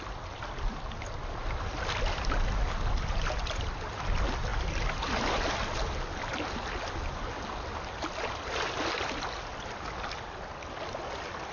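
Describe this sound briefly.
Aquarium water gurgling and trickling steadily.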